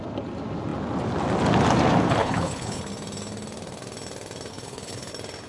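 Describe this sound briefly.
Rough, rattling machinery noise with a low steady hum underneath.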